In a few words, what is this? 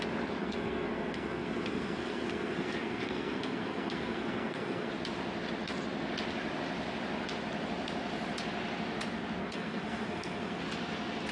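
ship engine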